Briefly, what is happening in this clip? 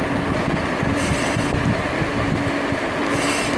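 Riding noise of an A2B Metro electric bike at about 20 mph: steady wind and road rumble with a faint motor hum.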